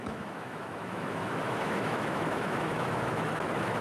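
A steady rushing noise with no tone in it, growing slowly louder over the few seconds, with one sharp click just after the start.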